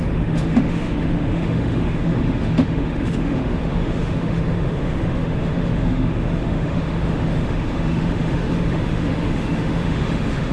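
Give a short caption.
Steady drone of a tractor engine and a Claas Jaguar forage harvester chopping corn, heard from inside the tractor cab.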